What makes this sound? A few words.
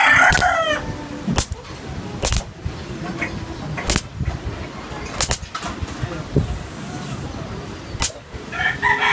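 electric spark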